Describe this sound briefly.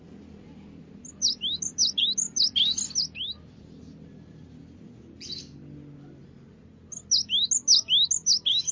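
Cinereous tit (gelatik batu) singing.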